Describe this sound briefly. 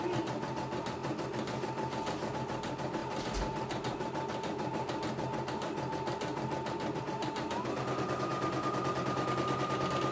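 CNY E900 computerized embroidery machine stitching a design: a fast, even chatter of needle strokes over a steady motor whine.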